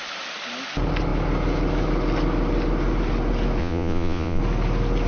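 Water trickling down a small rock-face waterfall, then, cut in abruptly about a second in, the diesel engine of a tracked excavator running steadily close by, low-pitched and much louder.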